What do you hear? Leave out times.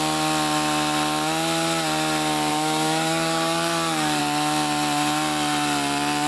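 Stihl chainsaw running at high revs while cutting through a fallen tree trunk; its engine note wavers up and down as the chain bites into the wood.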